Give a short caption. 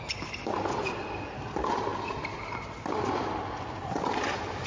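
A tennis rally on a hard court.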